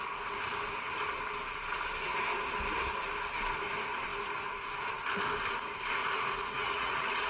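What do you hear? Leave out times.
Fire hose spraying water at a fire: a steady rushing hiss that does not let up, with a faint steady tone underneath.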